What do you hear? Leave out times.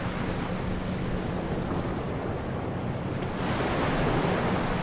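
Small ocean waves breaking and washing up a sandy beach between rocks, the surf swelling and easing several times.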